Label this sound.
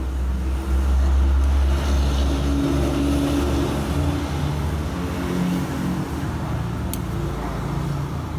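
engine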